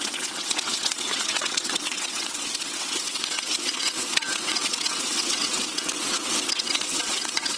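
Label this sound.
sizzle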